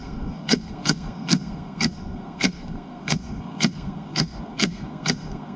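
.177 JSB Knockout air rifle slugs striking a paper target stapled to a wooden board: a sharp crack of impact about every half second, a dozen times over.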